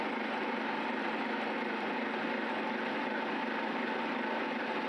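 Dry cement mortar spraying machine running steadily, a loud, even mechanical drone with a constant hum.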